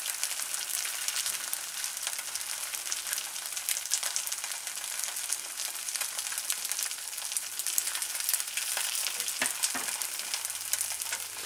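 An egg frying in avocado oil in a Teflon non-stick pan: a steady sizzle with fine crackling, and two louder pops near the end.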